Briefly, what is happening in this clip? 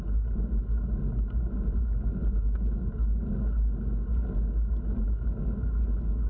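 Loud, steady low rumble of travel noise.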